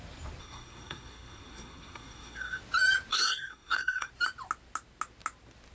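Mame shiba puppy giving two high, wavering whimpering yelps about two and a half seconds in, followed by a quick string of short, sharp high squeaks.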